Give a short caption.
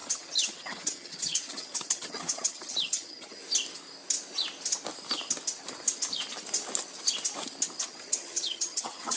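A songbird calling over and over.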